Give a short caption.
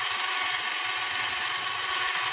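Superwinch Winch-In-A-Bag 12-volt electric winch running with a steady whine, reeling in its cable under load as it drags a wooden post of about 30 pounds, powered from a portable jump starter.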